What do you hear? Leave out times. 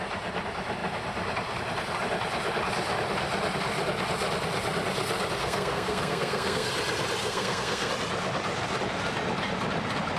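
Steam locomotive hauling a goods train, growing louder as it approaches.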